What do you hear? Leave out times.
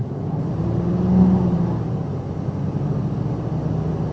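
Box truck's engine heard from inside the cab, accelerating from near walking pace. Its pitch climbs and falls back at each gear change.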